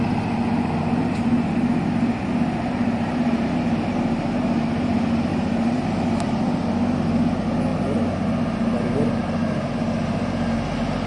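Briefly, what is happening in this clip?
Diesel engines of a train of EMD G22UB diesel-electric locomotives working, a steady low drone with a hum near the bottom that holds on throughout.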